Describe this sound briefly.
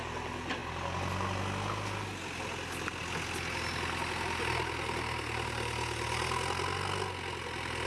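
JCB backhoe loader's diesel engine running steadily, its pitch rising and falling several times as it revs to work the front loader bucket.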